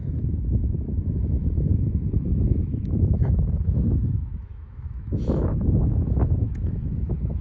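Wind buffeting the phone's microphone, a rumbling low noise that eases briefly about four and a half seconds in, with light footsteps on dry grass.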